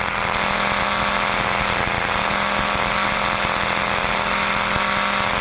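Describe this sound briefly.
Align T-Rex 500 ESP electric RC helicopter heard from its onboard camera: a steady whine from the motor, gears and rotor in flight.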